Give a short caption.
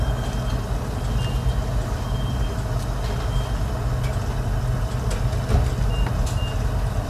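Car engine idling, heard from inside the cabin as a steady low hum.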